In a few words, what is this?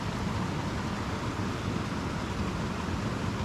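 water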